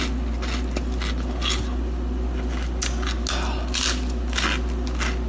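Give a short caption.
A person chewing crispy toasted garlic bread close to the microphone: irregular crunching.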